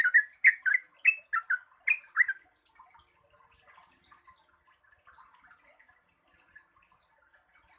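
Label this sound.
bulbul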